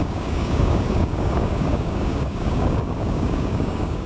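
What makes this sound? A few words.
waterfall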